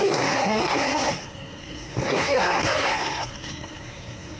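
An animal calling twice, each call lasting a little over a second with a pitch that wavers up and down.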